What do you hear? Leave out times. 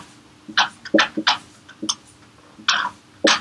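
Dry-erase marker writing on a whiteboard: a quick run of about fifteen short, faint strokes as words are written out.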